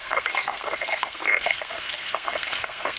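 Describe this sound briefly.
Stone roller on a shil-nora grinding slab crushing garlic and ginger.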